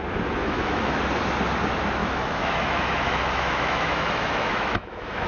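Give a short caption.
Fireworks shells bursting.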